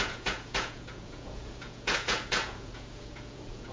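Knocking at a door: three quick knocks, then three more about two seconds later.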